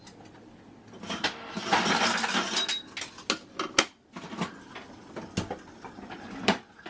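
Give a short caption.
Kitchen handling sounds at an electric range.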